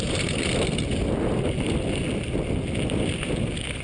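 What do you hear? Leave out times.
Wind rushing over a chest-mounted action camera on a downhill mountain bike, with the tyres rolling over dirt, wooden planks and gravel and the bike rattling over bumps.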